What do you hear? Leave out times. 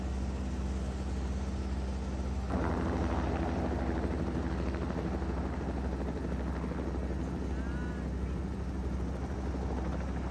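Helicopter running at close range.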